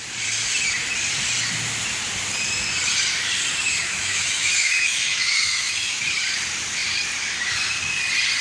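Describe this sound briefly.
A flock of feral parrots squawking loudly and continuously from the street trees, many harsh, screechy calls overlapping one after another.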